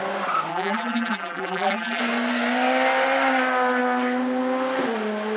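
Rally car engine under hard acceleration. The revs dip and recover about a second in, then climb steadily and hold high before falling sharply about four and a half seconds in. The sound starts and stops abruptly.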